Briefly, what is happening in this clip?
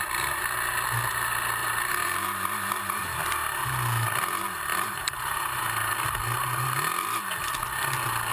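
Suzuki Bandit 1200's inline-four motorcycle engine running at low revs.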